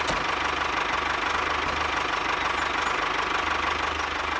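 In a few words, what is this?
tractor engine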